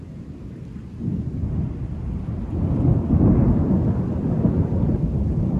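Thunder rumbling and rolling, swelling from about half a second in to its loudest around the middle and easing near the end, with rain falling steadily underneath.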